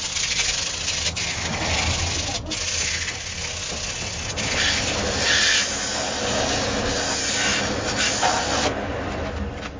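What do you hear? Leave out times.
A rag pressed against a wood-and-resin hollow form spinning on a lathe, rubbing in sanding sealer as a primer coat.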